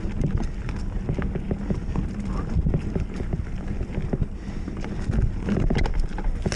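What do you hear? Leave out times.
Oggi Cattura Pro mountain bike riding a rough dirt singletrack.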